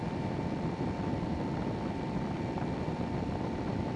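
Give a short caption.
Weight-shift microlight trike's engine and pusher propeller running steadily in cruise flight, a constant drone that holds one pitch throughout, mixed with rushing wind.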